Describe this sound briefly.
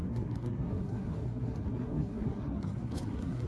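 Steady low rumble and rush of an N700 series Shinkansen running at high speed, heard from inside the passenger cabin, with a few faint clicks scattered through it.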